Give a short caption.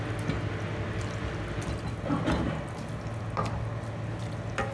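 A wooden spatula stirring and tossing noodles in simmering sauce in a nonstick frying pan.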